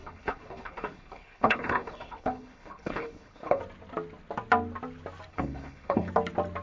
At the Hoscheid Klangwanderweg - sentier sonore. A Sound object by Alan Johnston entitled Choeur de la foret. The object looks a little like a wooden shrine. A very basic construction seated close to the small stream that crosses the valley. At the ceiling of the construction there are several strings attached which hold wooden paddels. Those peddals start to swing in the wind or as you move them by walking thru and as the clash together they make these sounds.
more informations about the Hoscheid Klangwanderweg can be found here:
Projekt - Klangraum Our - topographic field recordings, sound art objects and social ambiences
Luxembourg, 3 June 2011, 19:18